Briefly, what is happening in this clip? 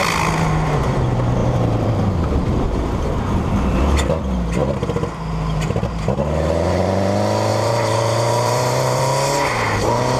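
Subaru EJ207 2.0-litre turbocharged flat-four engine driving a sand rail, revving up and falling back over and over as the throttle is worked.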